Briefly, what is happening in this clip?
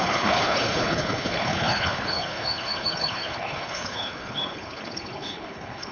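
Jet engine noise of a landing US Airways Boeing 737, a steady rush that slowly fades as the airliner rolls away down the runway.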